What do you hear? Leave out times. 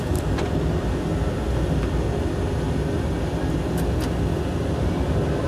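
Simulated jet engine noise in a flight simulator cockpit.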